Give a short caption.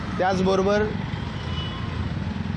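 A man speaking in short phrases with pauses.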